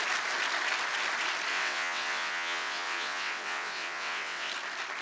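Audience applauding, a dense steady clapping that slowly dies away over the last few seconds.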